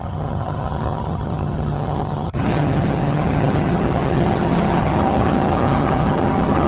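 Street traffic noise of buses and cars, cut off abruptly about two seconds in. Then a louder, steady rumble of traffic as a double-decker tram approaches along its rails, with a faint thin whine above it.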